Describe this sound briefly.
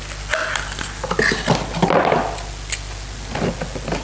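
Cardboard packaging rustling and scraping, with scattered light knocks, as a metal spray gun is lifted out of its box and laid on a table.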